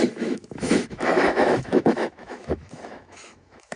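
Rustling of paper book pages being handled and flipped through, dying down after about two seconds, with a few light clicks near the end.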